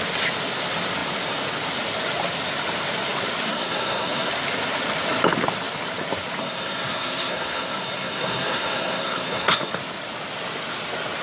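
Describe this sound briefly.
Flowing water, heard as a continuous rushing.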